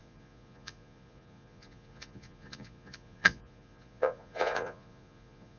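Scattered light clicks and clinks of hand work at the connections on top of an electric water heater, with one sharp knock about three and a half seconds in and a short scraping rustle about a second later.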